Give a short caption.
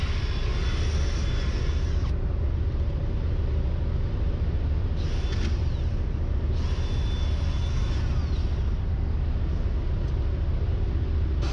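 A steady, loud low machine drone throughout.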